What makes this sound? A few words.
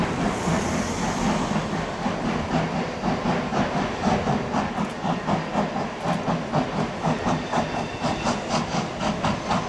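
steam locomotive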